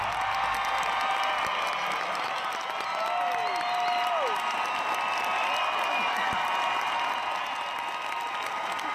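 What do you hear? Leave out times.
Large arena crowd cheering and applauding continuously, loud, with many high shouts, screams and whistles rising above the steady clapping.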